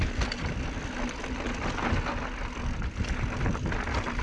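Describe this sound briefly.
Wind rushing over a chest-mounted action camera's microphone as a mountain bike descends a dirt trail, with the tyres rolling over loose dirt and scattered clicks and knocks from the bike.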